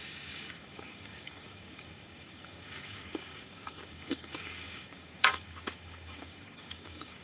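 Steady high-pitched chorus of insects chirring in the background, with a few soft clicks and taps from people eating, the sharpest about five and a half seconds in.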